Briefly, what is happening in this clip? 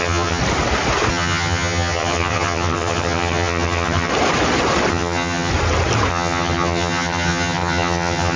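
Creek water flowing steadily over rocks, an even rushing hiss.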